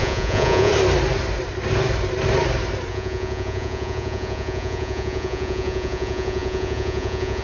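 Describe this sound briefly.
Yamaha XSR700's 689 cc parallel-twin engine idling steadily.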